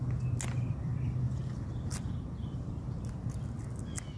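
Bottom leaves of a pineapple pup being pulled off by hand, a few sharp snaps as they break away, over a steady low hum.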